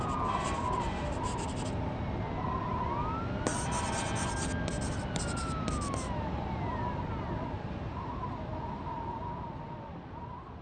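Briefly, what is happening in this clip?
Distant siren wailing in two slow rise-and-fall sweeps over a low city rumble.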